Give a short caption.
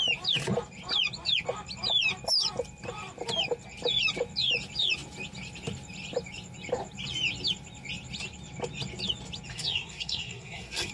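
Newly hatched chick peeping rapidly and almost without pause, each peep a short high falling whistle, while the broody hen on the eggs clucks softly and low.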